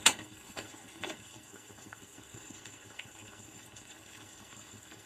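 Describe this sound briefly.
Metal clicks of an aluminium pressure cooker's lid being handled and opened.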